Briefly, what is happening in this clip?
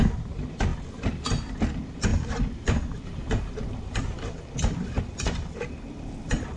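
Wire potato masher repeatedly knocking and scraping against the bottom of a frying pan while mashing olives in oil.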